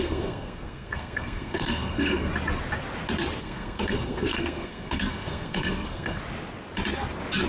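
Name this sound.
computer keyboard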